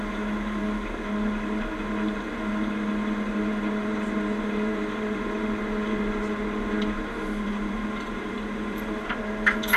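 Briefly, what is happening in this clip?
Heavy truck engine running steadily.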